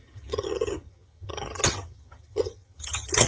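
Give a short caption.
Raccoon making repeated purring, churring calls in short runs.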